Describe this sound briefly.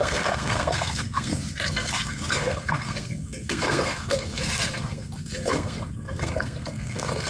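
Pond water being splashed and scooped by hand, uneven sloshing with quick splashes.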